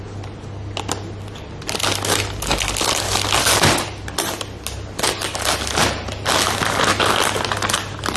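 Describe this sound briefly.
Plastic bread bag crinkling and rustling in long stretches as sandwich thins are handled and taken out.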